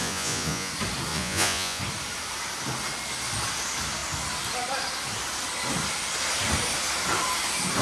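Electric 2WD RC buggies racing on an indoor artificial-turf track: the steady running noise of their motors and tyres, with a sharp knock about one and a half seconds in.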